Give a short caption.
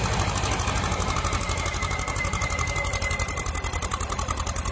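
The engine of a small belt-driven tractor is running steadily as the tractor drives along a road. It makes a fast, even chugging.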